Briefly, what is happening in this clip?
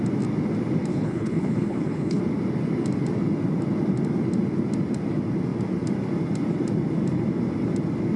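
Steady cabin noise inside a Boeing 737-800 descending with its flaps extended: a low, even rush of airflow and the CFM56-7B engines. Faint, irregular creaking ticks from somewhere in the cabin trim run through it.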